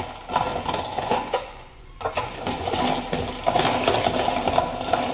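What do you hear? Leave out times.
ALISKID hand-cranked plastic meat grinder crushing dried red chillies: a dense, continuous crackle of the chillies breaking in the auger and cutting plate.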